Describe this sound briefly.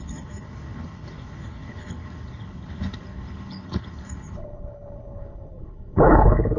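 Weihrauch HW100 pre-charged pneumatic air rifle firing.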